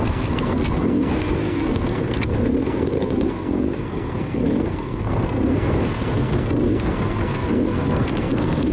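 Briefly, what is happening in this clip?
Beta Xtrainer dirt bike's two-stroke engine running and revving up and down as the bike is ridden.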